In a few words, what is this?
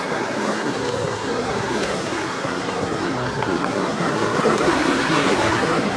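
ocean surf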